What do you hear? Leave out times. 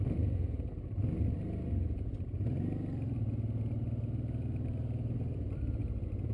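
Honda Transalp's V-twin engine running as the bike rides a dirt track.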